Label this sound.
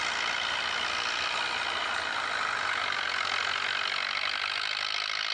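tractor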